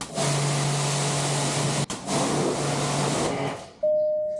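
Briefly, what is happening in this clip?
Electric pressure washer running and spraying.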